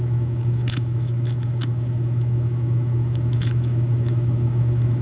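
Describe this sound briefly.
Lock pick clicking against the pin tumblers inside an American 1100 padlock as it is single-pin picked under tension: small metallic clicks at irregular intervals, over a steady low hum.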